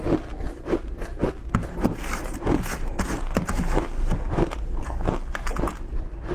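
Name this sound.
chewing ice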